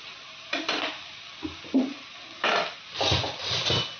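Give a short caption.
Chopped vegetables and soya chunks sizzling steadily in hot oil in a pan, with a spatula scraping and knocking against the pan several times as they are stirred.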